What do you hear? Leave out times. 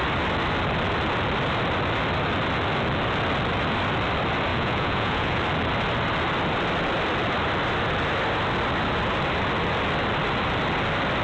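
Steady, loud rushing noise of airflow and the propeller motor, picked up by the onboard camera's microphone of an RC plane in flight.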